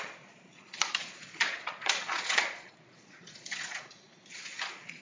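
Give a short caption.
Irregular clicking, clattering and rustling of objects being handled close to a desk microphone, in clusters of sharp clicks and crinkles.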